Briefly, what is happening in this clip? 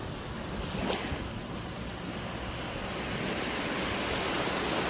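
Small waves breaking and washing up onto a sandy beach.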